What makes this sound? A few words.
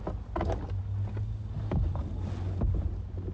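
hand tools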